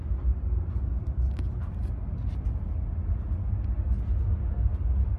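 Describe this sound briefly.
Steady low machinery rumble heard inside a container ship's bridge, with a few faint clicks.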